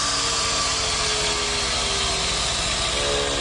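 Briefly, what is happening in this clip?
Homemade table saw running with a low hum.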